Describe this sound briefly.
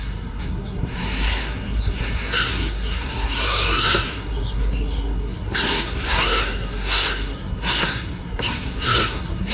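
A GEPRC Cinelog35 cinewhoop's brushless motors and ducted propellers whining in repeated short surges, the pitch rising and falling as the throttle is punched and eased off.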